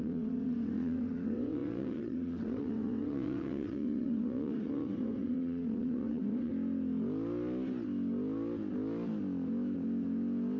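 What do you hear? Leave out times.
2017 Can-Am Renegade XMR 1000's V-twin engine through aftermarket RJWC dual exhausts, ridden hard with the throttle worked on and off.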